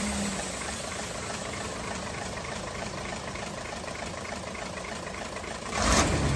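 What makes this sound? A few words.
truck engine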